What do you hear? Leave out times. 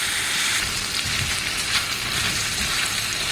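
Food frying in a hot pan with a steady sizzle, with a few light clicks.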